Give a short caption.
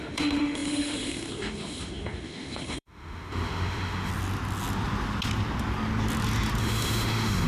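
Mountain bike being ridden on pavement.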